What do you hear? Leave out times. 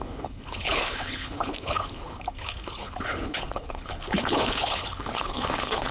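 A hooked redfish thrashing and splashing at the water's surface beside a kayak as it is brought to the landing net, in several irregular splashes.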